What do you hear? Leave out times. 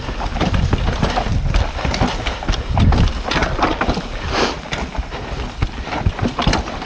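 Mountain bike riding over a rocky trail: irregular knocks and rattles as the tyres and bike clatter over stones, over a steady low rumble.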